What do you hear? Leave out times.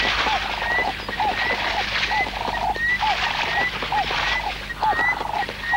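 Splashing and wing flapping in bursts as a black-headed heron dunks a struggling Cape turtle dove in shallow water.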